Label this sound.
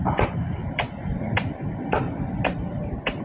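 machete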